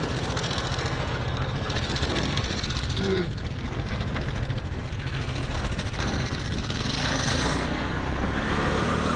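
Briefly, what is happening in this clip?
A mini bike's small engine running under way.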